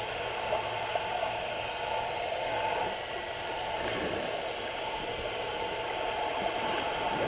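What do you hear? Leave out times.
Underwater sound picked up through a GoPro camera's waterproof housing.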